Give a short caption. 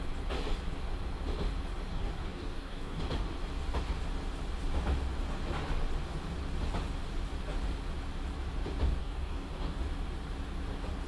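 Inside the Nagara 3 series diesel railcar, slowing from about 55 km/h, with a steady low rumble and the wheels clacking irregularly over the joints of short jointed rail.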